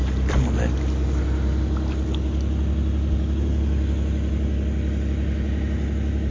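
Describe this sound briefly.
Distant JCB digger's diesel engine running steadily, a constant low drone.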